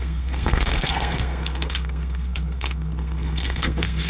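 A large sheet of paper rustling and crinkling as it is handled and turned over, with clusters of soft crackles about a second in and again near the end, over a faint low steady hum.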